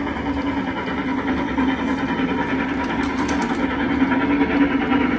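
Battery-powered toy locomotive's small electric motor whirring steadily as it pulls wagons along a wooden track, a constant hum that grows slowly louder.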